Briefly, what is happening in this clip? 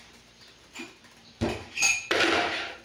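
Dishes and utensils clinking and clattering at a kitchen sink as they are handled and washed.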